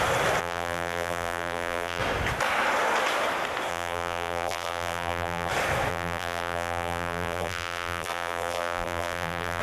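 Skateboard wheels rolling fast on smooth concrete: a steady loud roar with a few light clicks as the wheels cross floor joints.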